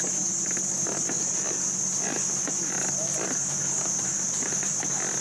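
Steady high-pitched drone of forest insects, with faint scattered knocks and rustles.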